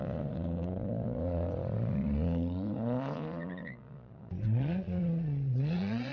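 Performance cars accelerating hard, one after another, their engines revving up in a long rising climb. After a short drop about four seconds in, an engine is revved sharply up and down twice.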